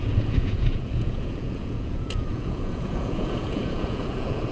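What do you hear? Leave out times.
Gusty wind buffeting the microphone over waves washing and splashing against jetty rocks.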